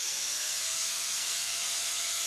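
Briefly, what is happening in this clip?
Angle grinder with an abrasive cut-off wheel cutting through a threaded steel rod clamped in a vise.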